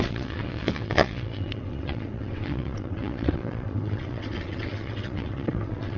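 Shop background noise: a steady low hum with a few light clicks and knocks.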